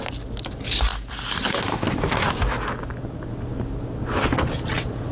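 Paper leaflet being unfolded and handled: a few sharp crinkles and rustles over the first two and a half seconds, then a softer rustle near the end.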